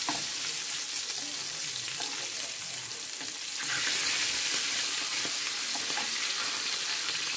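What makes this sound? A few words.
frying fish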